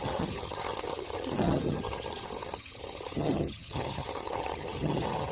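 Homemade pen tattoo machine's small electric motor buzzing steadily as its needle marks a board, with a few brief swells in level.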